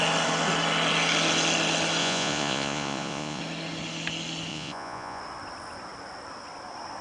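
Zenith CH701 light aircraft's Viking engine and propeller droning steadily overhead, fading as the plane climbs away. The drone cuts off suddenly about four and a half seconds in, leaving faint hiss and a thin, steady high-pitched tone.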